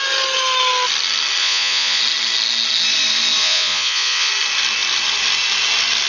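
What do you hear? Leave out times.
An electric drill runs continuously while boring into a wooden wall stud, its motor whine dipping and rising in pitch under the load.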